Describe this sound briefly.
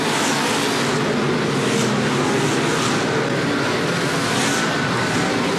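A field of dirt-track stock cars racing, many engines running hard together in a steady, loud, dense drone.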